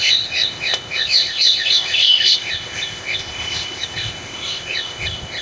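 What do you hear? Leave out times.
Small birds chirping in quick runs of repeated high chirps, coming in several bouts.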